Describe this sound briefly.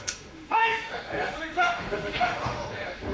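Shouting voices of spectators and corners at an amateur boxing bout.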